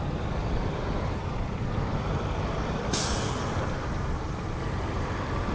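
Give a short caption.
Heavy diesel trucks running, a steady low engine sound.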